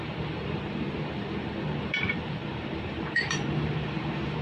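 A metal spoon clinking against a ceramic dish while pineapple chunks are spooned onto a plate of fried rice: one short ringing clink about two seconds in, then two quick clinks together a second later.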